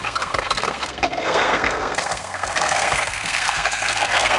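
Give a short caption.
Plastic Tomica toy car-carrier truck pushed by hand through dry leaves and grass onto rough concrete, its wheels and hollow body rattling and crunching.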